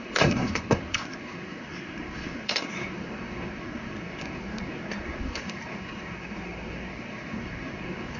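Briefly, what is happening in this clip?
Small screwdriver working the retaining clips of a car stereo's front frame loose from its sheet-metal chassis: a scatter of sharp metallic clicks and clacks.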